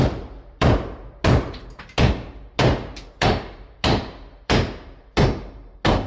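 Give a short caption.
Hammer blows on wooden wall framing as a stud and cross member are knocked loose.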